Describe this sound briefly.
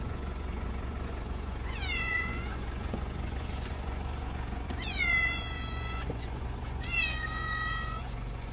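A cat meowing from inside a plastic pet carrier.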